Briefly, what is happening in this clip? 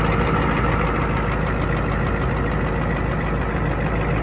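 1994 Ford F350's 7.3-litre IDI turbo-diesel V8 idling steadily.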